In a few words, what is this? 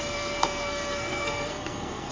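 log splitter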